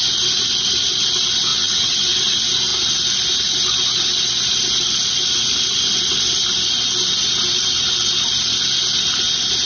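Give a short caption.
Water running steadily from a bathroom sink tap, an even rushing hiss that does not change.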